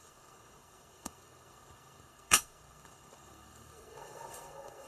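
Hard plastic toy stroller parts being handled and clipped together: a light click, then one sharp snap about two and a half seconds in. A faint wavering tone comes in over the last second or so.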